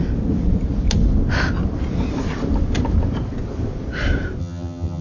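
A person's breaths over a steady low rumble, with two sharp clicks about one and three seconds in.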